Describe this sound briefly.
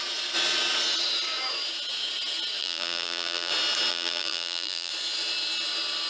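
Band saw cutting a wooden board: a steady hiss from the blade with a faint whine, its level stepping up and down a few times.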